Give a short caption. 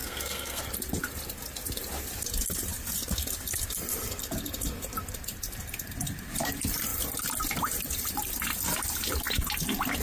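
Water dripping and trickling, with scattered irregular clicks, clinks and knocks as fittings and parts on a tankless water heater are handled.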